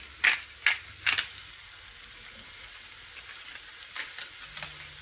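Hand salt grinder filled with pink salt being twisted, crunching out salt in four quick grinds over the first second and a half. A faint hiss follows, and a low steady hum starts near the end.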